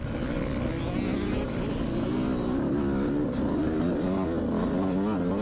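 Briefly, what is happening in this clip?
Motocross bike engine heard from on board while riding, revving hard with its pitch climbing and dropping again and again as the throttle is worked and the gears change.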